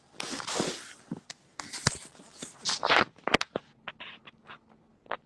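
Close rustling and scraping handling noise on a phone's microphone, in irregular bursts with scattered sharp clicks.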